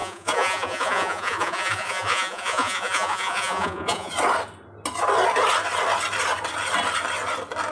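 A spoon stirring and scraping a halwa mixture around a steel pan, in two long spells with a short break a little over three and a half seconds in.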